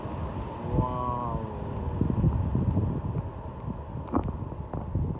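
Airbus A380 jet airliner's engine noise after touchdown, a broad rumble and hiss that slowly fades as the aircraft rolls away down the runway, with wind on the microphone.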